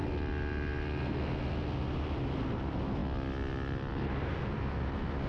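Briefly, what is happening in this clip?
Two Honda single-cylinder motorcycles, a CB300 and a Tornado 250 with a Protork exhaust, accelerating at full throttle side by side from a rolling start.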